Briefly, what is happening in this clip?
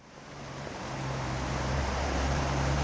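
Motorboat engine running at a low steady hum as the boat passes, its propeller churning the canal water into a loud wash.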